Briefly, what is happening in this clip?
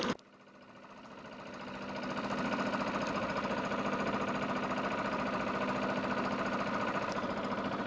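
Small wooden boat's engine running steadily under way.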